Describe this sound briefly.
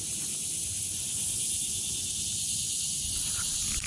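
Steady outdoor ambience: an even high-pitched hiss over a low, uneven rumble.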